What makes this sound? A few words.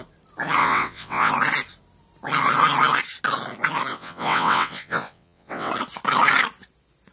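dog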